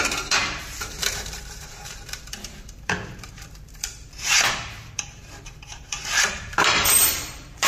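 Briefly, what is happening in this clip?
Scraping and knocking as a line is marked on a steel rectangular tube and the tube is handled on a steel table.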